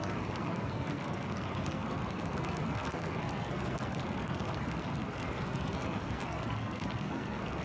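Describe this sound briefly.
Steady rain falling: a continuous hiss with many individual drops ticking sharply through it.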